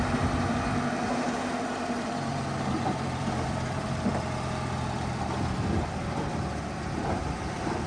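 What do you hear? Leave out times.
Heavy diesel earthmoving machinery working under load, its engine running loud and steady.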